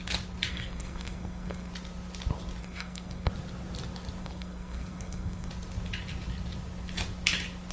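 Foil trading-card pack wrapper being handled and torn open along its crimped top seam: a run of faint, scattered crackles, with a few louder crinkles about half a second in and again near the end.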